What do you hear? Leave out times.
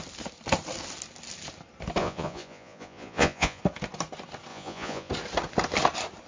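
Plastic packaging crinkling and rustling as game pieces are unpacked, with irregular sharp clicks and knocks of the pieces being handled.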